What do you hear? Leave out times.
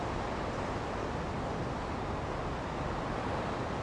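Hurricane-force wind and driving rain from Hurricane Katrina blowing hard across the microphone as a steady rushing noise, mixed with storm-surge waves breaking.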